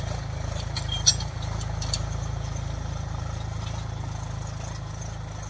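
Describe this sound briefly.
Mahindra 275 DI tractor's three-cylinder diesel engine running steadily under load as it pulls a tine cultivator through dry field soil, fading as the tractor moves away.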